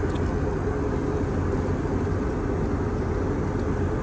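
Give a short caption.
Jet airliner cabin noise in flight: the steady, deep rumble of the engines and the airflow, heard from a window seat inside the cabin.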